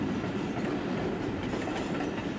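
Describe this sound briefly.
New Seibu 40000 series commuter cars, towed unpowered behind a freight locomotive, rolling past close by: a steady, loud noise of steel wheels on rail with repeated clicking over the rail joints.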